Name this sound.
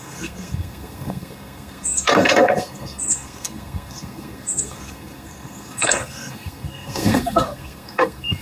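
bird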